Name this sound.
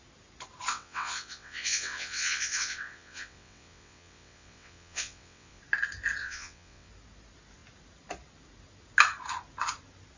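slime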